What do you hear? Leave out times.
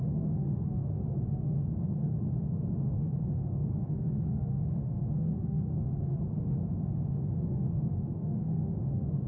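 Steady in-flight cabin noise of a Boeing 747-8 airliner: a constant, even, low drone of engines and airflow heard from a window seat, with no change in level.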